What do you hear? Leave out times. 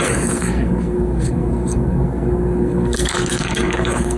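Paper pages of a spiral-bound notebook being turned, rustling and crinkling in short bursts.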